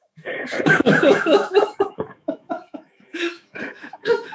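Two men laughing over a video call, in short broken bursts.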